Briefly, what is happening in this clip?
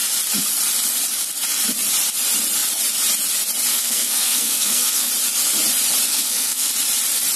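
Sliced onion and red and yellow bell peppers sizzling in oil in a nonstick frying pan, a steady hiss, while a spatula stirs them with an occasional light scrape against the pan. The vegetables are being sautéed until they wilt.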